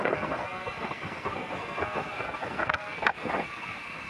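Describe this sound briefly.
Hero commuter motorcycle riding along at road speed: engine, tyre and road noise under heavy wind rushing over the helmet-free microphone.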